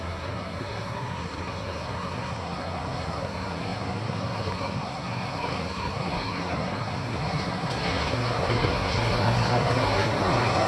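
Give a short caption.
A train hauled by a DE10 diesel-hydraulic locomotive approaching and passing.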